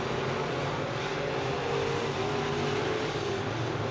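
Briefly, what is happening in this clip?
A field of dirt-track crate late model race cars with crate V8 engines running at speed around the oval. It is a continuous, overlapping engine drone whose pitch wavers up and down as the cars lap.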